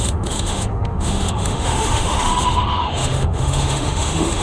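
Baitcasting reel being cranked as a hooked bass is reeled in, a steady mechanical whirring from the reel's gears.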